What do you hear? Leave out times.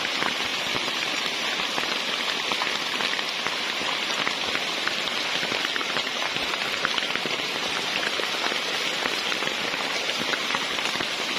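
Heavy rain falling steadily on forest leaves, a constant even hiss.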